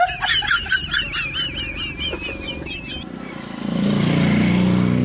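A steel plate strikes the road and rings as it wobbles, about four pulses a second, fading out over about three seconds. About four seconds in, a motorcycle engine starts running steadily.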